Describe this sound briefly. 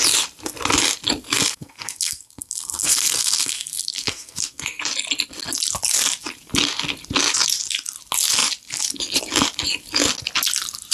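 Close-miked biting and chewing of crispy thin-crust pizza, with a dense crackle of crunches as the crust breaks between the teeth.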